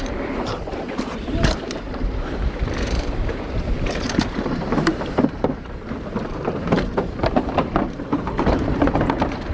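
Mountain bike riding down a dirt bike-park trail, a Specialized Status 160: a steady rumble of wind and tyres on dirt, with frequent sharp clicks and knocks from the bike rattling over bumps.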